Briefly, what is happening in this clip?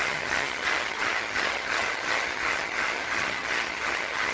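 Audience applauding.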